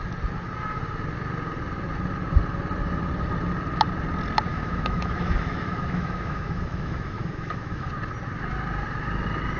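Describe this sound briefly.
Motorcycle engine running as the bike rides along, with a steady high whine over the rumble and a few sharp knocks scattered through.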